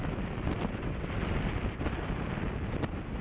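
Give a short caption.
Wind buffeting the microphone on a moving motorcycle, a steady low rush with the ride's road noise underneath.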